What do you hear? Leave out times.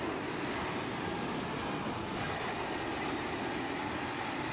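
Surf breaking and washing up a beach in a steady rush, with wind noise on the microphone.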